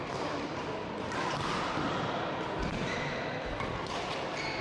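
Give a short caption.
Indoor court match in play: shoes squeaking briefly and repeatedly on the hall floor, with sharp hits at irregular intervals, over voices echoing in a large hall.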